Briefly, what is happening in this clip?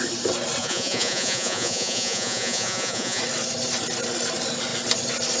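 Tap water running from a faucet into a stainless steel sink and through a pierced bisque-fired ceramic vase as its inside is rinsed of drilling dust. The flow is steady.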